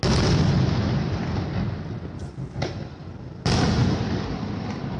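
Aerial firework shells bursting: two loud bangs, about half a second and three and a half seconds in, each trailing off over a couple of seconds, with a few smaller sharp cracks between and near the end.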